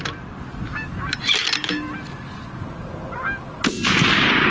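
A few quick metallic clicks, then a single shot from a 6.5 Creedmoor bolt-action rifle fitted with a muzzle brake, about four seconds in, followed by a long echo that rolls off and fades.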